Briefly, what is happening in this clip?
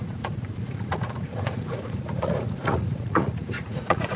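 Wet mesh of a shrimp trap being hauled by hand over the side of a wooden outrigger boat: scattered rustles and light knocks over a low steady rumble of wind and water.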